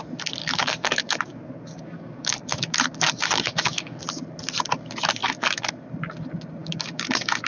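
Foil trading-card pack wrappers of 2017 Panini Donruss Optic baseball being cut open and handled: quick, irregular crinkling and clicking, with a brief lull about two seconds in.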